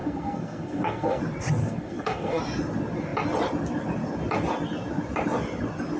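Kitchen knife cutting a block of soft tofu on a wooden cutting board, the blade tapping the board with each cut, about one tap a second.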